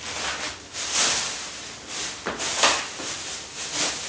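Plastic grocery bags rustling and crinkling in a string of short, irregular bursts as they are handled and rummaged through.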